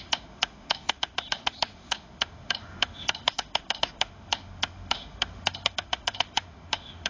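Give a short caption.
Drumsticks tapping a drum practice pad in a steady, even rhythm of sharp strokes.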